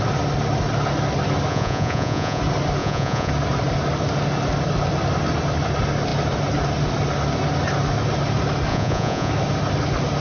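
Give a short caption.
A machine running with a steady low hum, unchanging throughout, with faint voices in the background.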